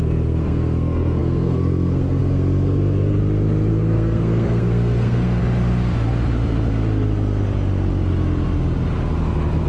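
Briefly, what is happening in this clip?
BMW R nineT's 1170 cc air/oil-cooled boxer twin running while riding in town traffic, its pitch rising and falling gently a few times as the throttle is eased on and off.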